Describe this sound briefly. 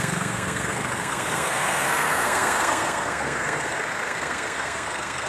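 Bus engine and road noise heard from inside a bus moving slowly.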